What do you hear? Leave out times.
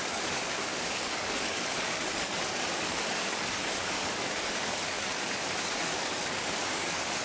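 Hail falling steadily, a dense, even hiss of hailstones striking the ground and foliage.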